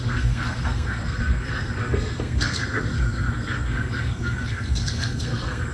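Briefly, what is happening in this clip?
Chickens clucking, with short scattered calls over a steady low rumble.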